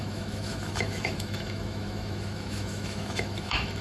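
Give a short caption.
Kitchen knife slicing through clementines and tapping on a cutting board: a handful of short, sharp knocks spread out.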